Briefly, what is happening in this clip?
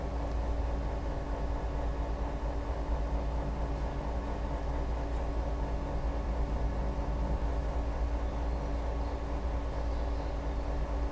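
Steady low hum with an even hiss and a few faint steady tones, the background noise of running workshop equipment, unchanging throughout.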